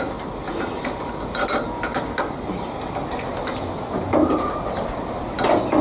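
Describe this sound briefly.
Irregular metal clicks and knocks from the controls of a stopped Aveling Barford DY road roller engine being worked by hand while it is made ready for an air start.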